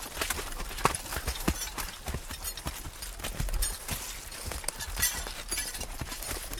horse steps and chain
Close up of loud horse steps on a forest soil, the a few steps on a road. Rattling of metalic chains.
Frane, jan 2023.
recorded with Shoeps CMC6 MK41
recorded on Sounddevice mixpre6